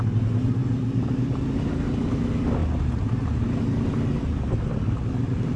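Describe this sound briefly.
CFMOTO 450MT's parallel-twin engine running under way.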